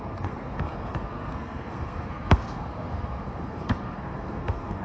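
A basketball bouncing on an outdoor asphalt court: a few separate, irregular bounces, the loudest about two and a half seconds in, over steady background noise.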